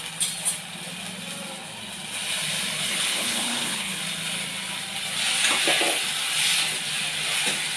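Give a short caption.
A steel slotted spoon clinks against a stainless steel pan a few times.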